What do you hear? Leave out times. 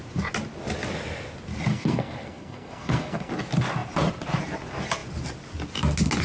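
Plastic parts of a Miele S6 canister vacuum being handled and fitted together: scattered sharp clicks and knocks, with short stretches of paper rustling.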